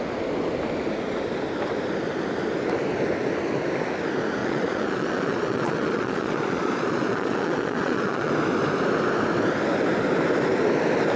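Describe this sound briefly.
Running water of a stream, a steady rush that grows gradually louder.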